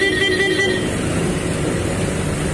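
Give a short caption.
Tractor engines running over the hiss of rain.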